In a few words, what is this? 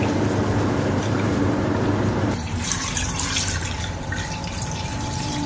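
pouring water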